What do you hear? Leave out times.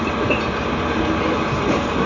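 Indistinct voices over steady outdoor background noise.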